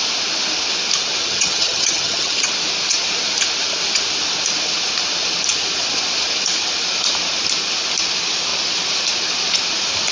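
Eating sounds of a person chewing porota with chicken curry: irregular small clicks and smacks, about one or two a second, over a steady hiss.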